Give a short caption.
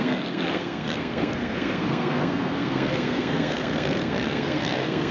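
Motocross bikes riding a dirt supercross track, their engines revving up and down with the throttle, several bikes at once, with the pitch rising and falling.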